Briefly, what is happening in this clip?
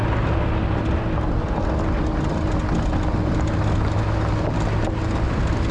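Vehicle engine running at a steady pitch with a constant hum of tyre and road noise from driving along a gravel road.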